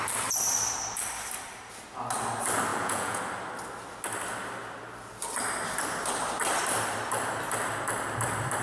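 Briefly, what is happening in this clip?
Table tennis ball clicking back and forth off the bats and the table in quick rallies, with short lulls between points.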